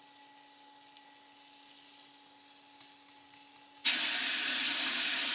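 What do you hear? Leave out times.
Battered mini hot dogs deep-frying in a small pot of oil, a faint steady sizzle.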